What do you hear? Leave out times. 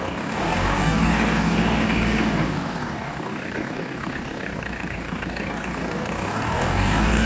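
Kubota compact tractor's diesel engine running while it carries a round bale on its front loader.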